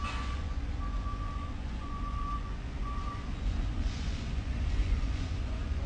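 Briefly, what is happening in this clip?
Factory noise.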